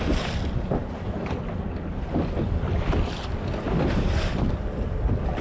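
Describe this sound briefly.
Wind buffeting the microphone aboard a fishing boat.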